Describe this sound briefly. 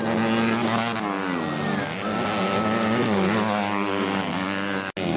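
Modified 125cc four-stroke underbone motorcycle engines racing on a dirt track, several revving at once and rising and falling in pitch as the riders accelerate and back off.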